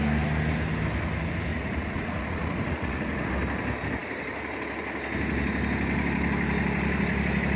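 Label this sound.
street traffic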